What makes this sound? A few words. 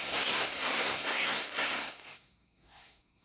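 rustling, insects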